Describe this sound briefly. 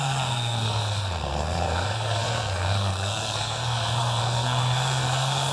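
Diesel farm tractor engine at full throttle pulling a weight sled.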